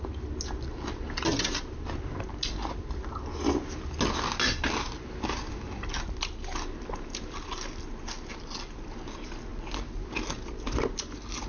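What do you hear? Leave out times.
Close-up eating of noodle soup: a metal spoon clinking and scraping on a steel tray, with slurping, chewing, and bites into raw vegetables, as a string of sharp clicks and short bursts over a low steady hum.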